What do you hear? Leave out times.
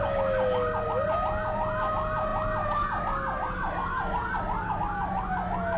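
Fire engine sirens sounding continuously from inside a responding fire truck's cab.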